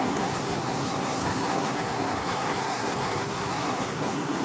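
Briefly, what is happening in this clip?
CLAAS Crop Tiger 40 combine harvester running in standing maize: the diesel engine and the threshing machinery make a loud, steady mechanical din.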